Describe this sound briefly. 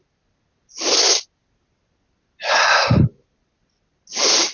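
A woman breathing hard into a close microphone while working against the reformer springs.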